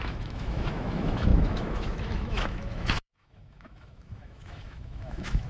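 Footsteps crunching on loose beach pebbles and gravel over a steady noisy background. The sound cuts off suddenly about three seconds in, then a quieter outdoor background slowly grows louder.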